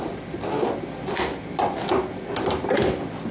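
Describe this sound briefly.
Scattered light clicks and knocks of metal lathe parts being handled by hand at the spindle end, an aluminium multi-groove pulley among them.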